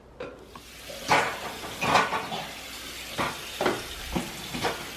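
Dishes and mugs clattering and clinking as they are handled at a kitchen sink, a knock every half second or so, over steadily running tap water.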